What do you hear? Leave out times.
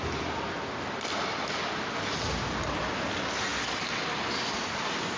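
Ice hockey play in an indoor rink: a steady hiss of skates on the ice, with a few sharp knocks from sticks and puck, echoing in the hall.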